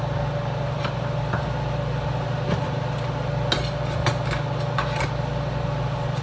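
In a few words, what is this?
range hood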